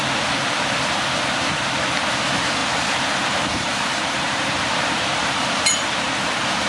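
Steady machine-shop noise, a continuous hum and hiss, with two light metal clicks near the end as a rotor housing is tightened down in a milling-machine jig.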